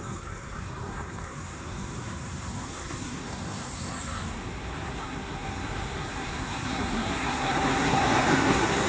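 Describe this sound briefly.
DB Class 425 electric multiple unit passing close by, its traction motors whining in several tones that fall slowly in pitch, loudest as the train goes past.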